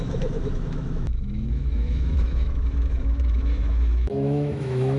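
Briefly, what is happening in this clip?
Toyota JZX100's straight-six engine revving up and down again and again as the car drifts.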